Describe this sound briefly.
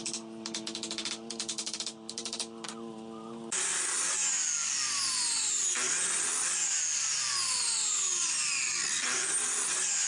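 A hammer taps nails into pallet-wood cross pieces over a steady hum.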